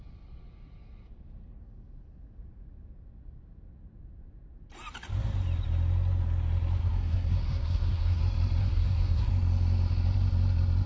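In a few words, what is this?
motorcycle engine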